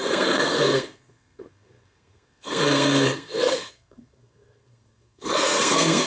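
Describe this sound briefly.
A person with a head cold blowing their nose into a tissue.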